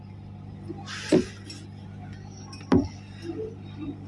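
Two sharp clinks about a second and a half apart inside a train coach, over a faint steady hum.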